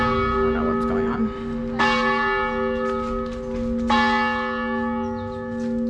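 A large bell tolling: three strikes about two seconds apart, each ringing out and fading over a steady lingering hum.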